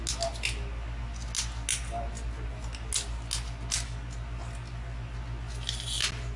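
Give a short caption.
Fingernails picking and scratching at the plastic wrap and sticker sealing an iPhone 11 box: scattered, irregular sharp clicks and crinkly scratches.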